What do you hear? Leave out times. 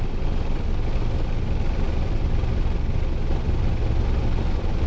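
Bell 412 helicopter in flight: a loud, steady drone from its twin turbine engines and rotor, with a faint high whine on top.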